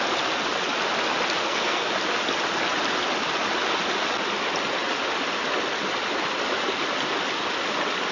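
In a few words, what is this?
river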